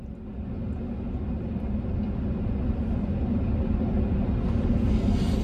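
A vehicle's low engine rumble growing steadily louder, heard from inside a parked truck's cabin, with a hiss building over the last couple of seconds.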